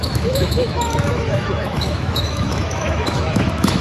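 Basketball game play on a hardwood gym floor: sneakers squeaking and a basketball bouncing, under spectators' chatter. Two sharp knocks come close together near the end.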